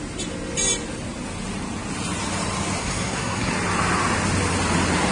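Steady background noise with a low hum, growing a little louder over the last few seconds, and a short rasp about half a second in.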